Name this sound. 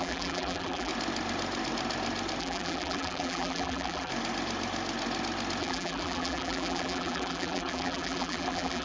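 lathe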